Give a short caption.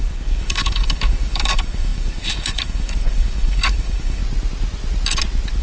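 Irregular small metallic clicks and ticks as the fuse screws on a car-audio fuse block are loosened one after another by hand, over a steady low rumble.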